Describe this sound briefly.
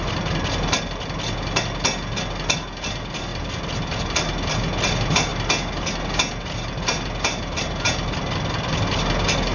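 Farmall Super H's four-cylinder gasoline engine idling steadily, heard at the exhaust stack, with the hinged flapper rain cap on top of the stack clicking rapidly as the exhaust pulses lift and drop it.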